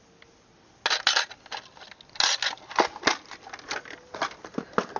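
Plastic tackle box and hook case being handled: after a quiet second, a run of sharp clicks, knocks and rattles as the hook case is closed and put away and the gear inside the box is moved about.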